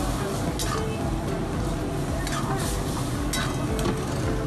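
A long steel ladle stirring chicken in a milky sauce in a hot steel wok, the liquid sizzling steadily, with a few sharp clinks and scrapes of the ladle against the pan.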